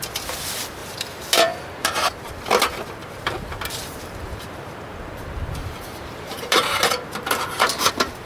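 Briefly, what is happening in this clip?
Irregular clatter of hard objects being handled.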